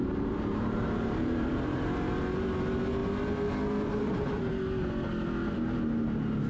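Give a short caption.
Race truck's engine heard from inside the cockpit at racing speed.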